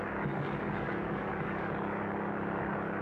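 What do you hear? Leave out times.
Small motorboat's engine running at a steady pitch over a rushing wash of noise.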